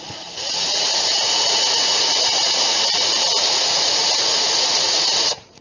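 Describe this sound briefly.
Cordless drill with a small bit drilling into the aluminium mirror-mount thread of a motorcycle's front brake fluid reservoir. The drill is cutting small holes around a drill bit broken off inside the thread.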